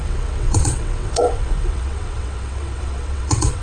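A few faint computer mouse clicks in a quiet room: a quick pair about a second in, a single click shortly after, and another pair near the end.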